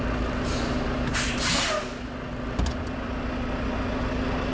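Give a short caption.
Semi truck's diesel engine idling steadily.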